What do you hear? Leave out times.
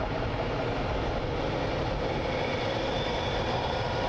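Two GE-built NR class diesel-electric locomotives hauling a freight train, their diesel engines running with a steady drone that grows louder as they approach.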